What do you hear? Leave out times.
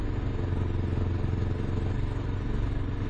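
Farm tractor engine running steadily.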